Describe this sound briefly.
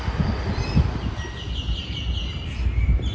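Small birds chirping in short sliding calls, a few times, over a steady low outdoor rumble. A brief louder low rush opens the sound.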